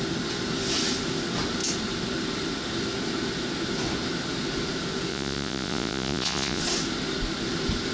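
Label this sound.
fan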